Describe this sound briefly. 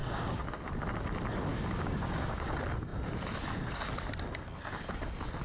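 A mountain bike riding fast down a rough trail: tyres rolling over dirt and rock, with frequent knocks and rattles from the bike, under steady wind buffeting on the microphone.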